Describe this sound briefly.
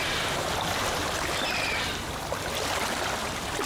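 Sea waves washing, a steady rushing hiss of water.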